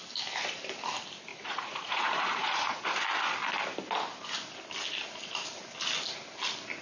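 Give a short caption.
Close-miked handling of crispy McDonald's fries and chicken nuggets: irregular crackling, rustling and small clicks as the food is picked up and dipped in plastic sauce cups.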